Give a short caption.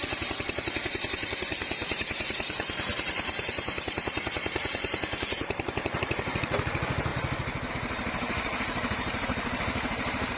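Homemade engine-driven circular saw running steadily, a low engine hum under a high whine.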